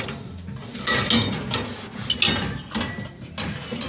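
Stainless steel colanders and pots clinking against each other as they are handled on a shelf: several sharp metallic clinks, the loudest about a second in and near the middle.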